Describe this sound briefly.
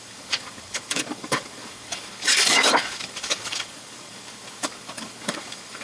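Scattered light clicks and taps of a wooden octave mandolin body and thin ebony binding strips being handled and pressed along the body's edge by hand.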